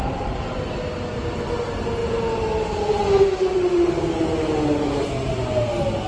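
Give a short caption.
Jubilee line 1996 Stock tube train braking into the platform over a low rumble, its traction motors whining in several tones that fall steadily in pitch.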